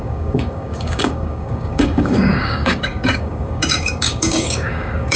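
Cutlery clinking and scraping against a plate while eating, in scattered light taps with a quick run of them about three and a half seconds in.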